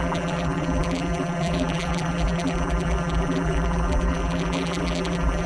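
Cable extrusion line running: a steady machinery hum and hiss with a low drone underneath and a few faint steady whines above.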